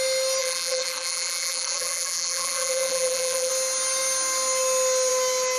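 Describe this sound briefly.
Electric rotary tool with a small drill bit, its motor whining steadily at high pitch as it bores holes through the plastic back cover of an old TV, dipping briefly in pitch a few times as the bit bites.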